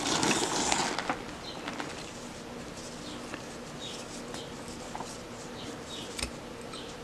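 Hand crochet in cotton twine: soft rustling of the yarn and work being handled, louder for about a second near the start, with faint light ticks and one sharper click near the end.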